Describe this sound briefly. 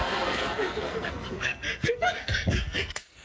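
Laughter in short, rapidly repeated bursts, with a few quick falling pitch sweeps.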